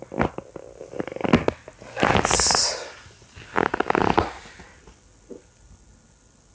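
Scattered creaks, clicks and rustles from a padded treatment table and the patient's clothing as his raised leg is stretched, bent and lowered, with a longer rustling hiss about two and a half seconds in and a cluster of crackles a little after four seconds.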